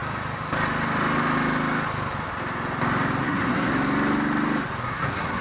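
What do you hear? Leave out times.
Royal Enfield 500 Electra X single-cylinder engine running on the move, warming up, with wind rushing over the microphone. The engine note swells under throttle in long stretches and drops back in short breaks several times.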